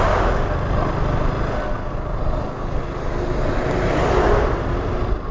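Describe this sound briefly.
KTM RC 200 motorcycle on the move: a steady rush of wind and road noise with the engine running underneath.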